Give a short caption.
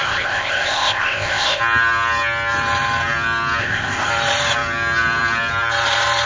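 Cordless X Master hair clipper buzzing steadily as it shaves a head down to the scalp.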